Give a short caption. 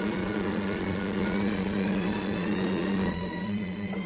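Hisense front-loading washing machine running: a steady low hum under a wavering motor whine.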